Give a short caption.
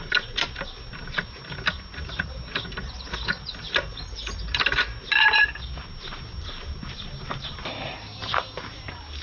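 Workshop clatter from a trolley jack being set under a motorcycle and pumped to lift its front wheel off the ground: a run of metallic clicks and knocks.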